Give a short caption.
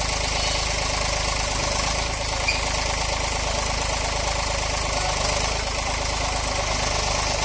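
Tractor engine running steadily at idle, powering a tractor-mounted sugarcane grab loader.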